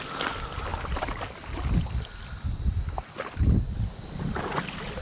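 Shallow creek water sloshing and splashing as a salmon is let back into the water, with a few stronger splashes, about two, three and a half, and four and a half seconds in. Wind rumbles on the microphone.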